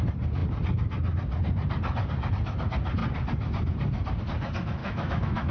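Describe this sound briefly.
Steam locomotive hauling a passenger train under heavy steam, its exhaust beats running fast and continuous over the rumble of the train.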